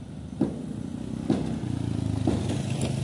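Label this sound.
motorcycle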